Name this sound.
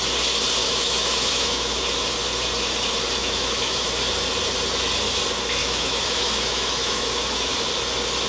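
water tap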